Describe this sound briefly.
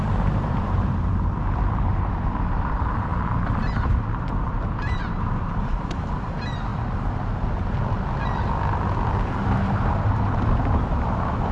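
City street traffic ambience: cars running over a cobblestone street with a steady low rumble.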